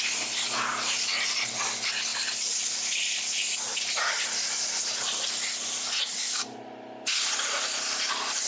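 Compressed-air blow gun hissing as it blows dust off a Stihl MS660 chainsaw, with one short break about six and a half seconds in. Under it, an air compressor runs with a steady hum, loud in its own words.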